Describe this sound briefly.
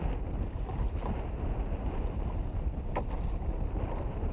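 Wind buffeting an action camera's microphone over choppy sea water sloshing around a kayak.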